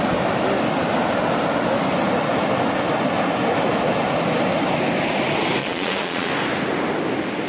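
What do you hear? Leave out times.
River rapids rushing over boulders.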